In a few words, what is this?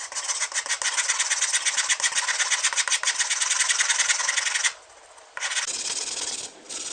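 sanding block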